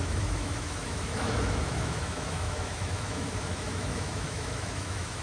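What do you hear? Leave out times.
Rows of fountain water jets spraying.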